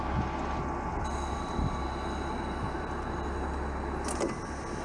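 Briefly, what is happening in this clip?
JR KiHa 48 diesel railcar idling at the platform.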